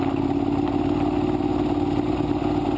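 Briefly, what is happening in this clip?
Ducati 848 Evo's 90-degree L-twin engine running at low revs, heard from on the bike as it rolls slowly.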